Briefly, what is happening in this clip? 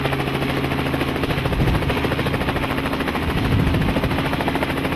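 Helicopter in flight: a steady rapid blade chop and engine hum over a hiss.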